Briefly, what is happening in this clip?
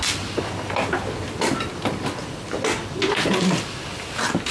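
Scattered sharp knocks and clicks.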